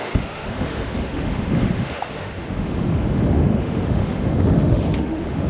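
Wind gusting on the microphone, with the sea washing against the jetty underneath.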